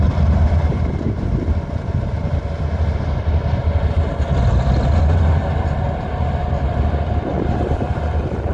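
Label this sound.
bulldozer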